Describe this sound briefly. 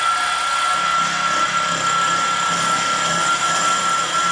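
Milling machine spindle running with a steady high whine as a small drill bit drills the steam holes into a cylinder block.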